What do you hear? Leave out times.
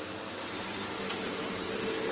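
Electrolux The Boss Cyclonic Lite upright vacuum cleaner running steadily, its motor holding an even whine.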